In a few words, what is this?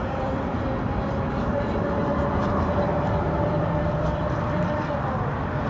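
bicycle riding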